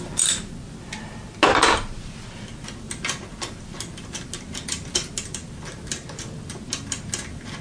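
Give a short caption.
Scattered sharp metal clicks and clinks from handling a bicycle V-brake arm and its brake-pad hardware.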